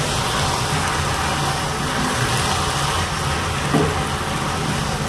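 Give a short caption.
Thick palm-jaggery mango pachadi sizzling in a nonstick pan as it cooks down, stirred with a wooden spatula. There are a few light knocks of the spatula.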